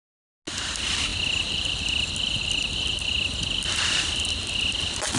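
Crickets chirping in an even, pulsing trill, starting just under a second in. About five seconds in there is a click and then a brief, loud whoosh of noise.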